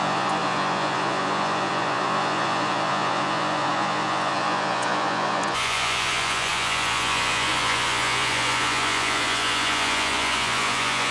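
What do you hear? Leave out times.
Honda Civic four-cylinder engines running in a string of clips. First a steady drone from a Civic hatchback on a chassis dyno.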